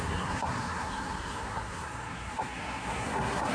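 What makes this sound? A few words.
traffic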